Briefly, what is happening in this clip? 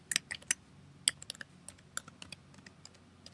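Computer keyboard being typed on: a run of light, irregularly spaced key clicks as a single word is entered, with short pauses between bursts.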